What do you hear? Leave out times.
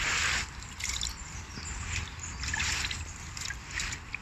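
Shallow pebbly stream trickling, with about four brief sloshing swells of water around a hand dipped into the flow, over a steady low rumble.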